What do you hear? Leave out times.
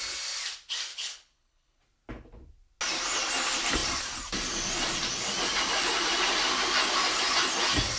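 Cordless drill boring out holes in a steel winch mounting plate to 3/8 inch, the motor running under load with a high wavering whine.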